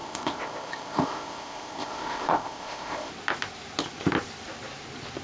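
Irregular small metal clicks and taps from a brass Kwikset lock cylinder being handled and worked apart with a thin metal tool. One sharper click comes a little before the middle.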